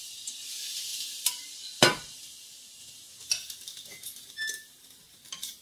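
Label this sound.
sizzling oil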